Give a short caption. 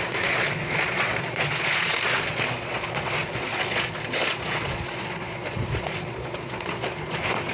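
Bubble wrap crinkling and rustling as it is pulled and unwrapped by hand, with many sharp crackles.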